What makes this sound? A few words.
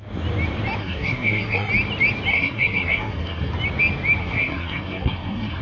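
duckling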